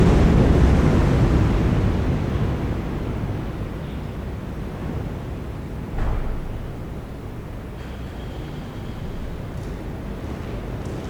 午沙村, Beigan Township - Abandoned waiting room
Sound of the waves, Abandoned waiting room
Zoom H6 XY